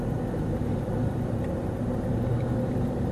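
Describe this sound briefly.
Steady engine and tyre noise heard inside a moving vehicle's cabin.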